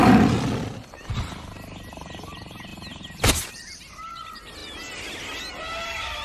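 A loud rustling burst, a sharp click about three and a half seconds in, then a run of short, quick chirping calls that glide up and down.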